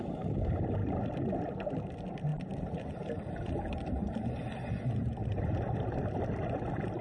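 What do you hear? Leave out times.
Muffled underwater noise picked up by a camera in a waterproof housing: a continuous low wash of water, with a faint crackle of clicks above it.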